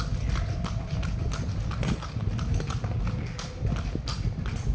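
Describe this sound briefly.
Hooves of a water buffalo bull clopping on a hard road as it pulls a cart at a walk, with a steady low rumble underneath.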